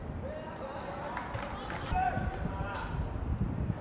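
Voices shouting across an outdoor football pitch during play, with a few sharp knocks in the middle, over low wind-like rumble on the microphone.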